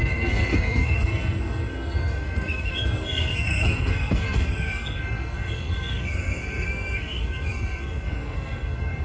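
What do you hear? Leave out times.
Amtrak Superliner passenger cars rolling past with a steady high wheel squeal over a low rumble.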